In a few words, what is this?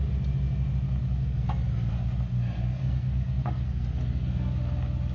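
jeep engine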